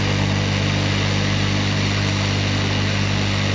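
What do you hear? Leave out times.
Hot air rework station blowing: a steady motor hum under a rush of hot air, used to desolder a shorted, burnt MOSFET from a laptop motherboard.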